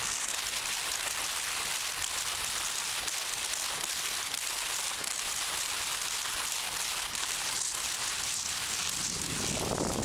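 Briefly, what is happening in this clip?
Skis running fast over crusted spring snow, a steady rain-like hiss.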